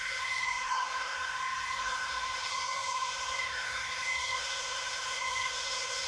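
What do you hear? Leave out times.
Compact trim router running at full speed as it cuts along the edge of a wooden desktop.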